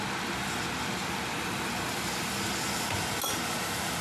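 Hot water from a stainless-steel kettle pouring into a scorched saucepan of burnt rice, with a steady hiss. Near the end come a few sharp clinks, the last the loudest, as the kettle is set back down.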